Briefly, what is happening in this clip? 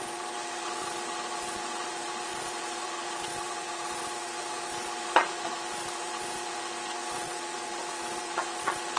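A steady electrical hum made of several held tones.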